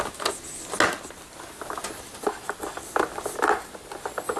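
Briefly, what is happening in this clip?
Base plate being fitted back onto an Oreck vacuum cleaner head and its screws driven in with a hand screwdriver: scattered light clicks and knocks of the tool and parts.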